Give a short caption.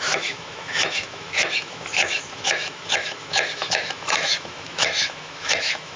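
Kitchen knife slicing red bell peppers on a wooden cutting board.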